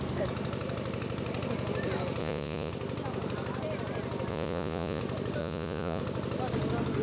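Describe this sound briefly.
An engine running steadily with a fast knocking beat.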